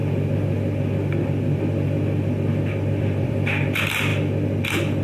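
Nikon D610 DSLR taking a picture: sharp mechanical clacks of the shutter and mirror, a quick double clack about four seconds in and one more under a second later, over a steady low hum.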